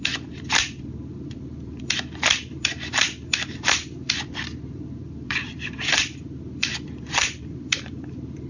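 A series of about fourteen sharp plastic clicks and snaps at irregular spacing, some in quick pairs, as a Glock 17 magazine and its polymer base plate are worked in the hands.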